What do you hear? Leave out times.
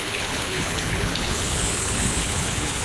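Heavy rain falling steadily.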